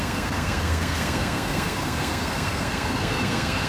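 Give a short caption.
Double-stack intermodal freight train's container well cars rolling past: a steady rumble of steel wheels on rail.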